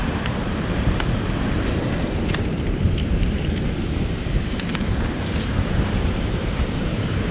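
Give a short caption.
Wind buffeting the microphone in a steady low rumble, with a few faint clicks of shells being picked through by hand.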